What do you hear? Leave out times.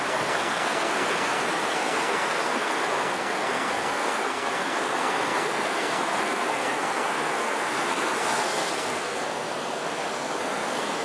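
Fast-running floodwater rushing over a culvert, a loud steady rush of turbulent water.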